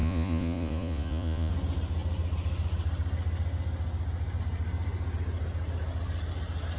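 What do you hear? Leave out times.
Amtrak passenger train rolling past at close range: a steady low drone from its GE P42 diesel locomotives under the rumble of stainless-steel passenger cars on the rails.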